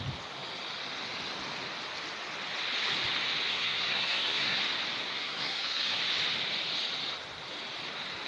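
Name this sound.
sea waves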